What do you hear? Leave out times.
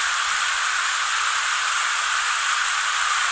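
Small waterfall and stream cascading over rock ledges: a steady rush of water.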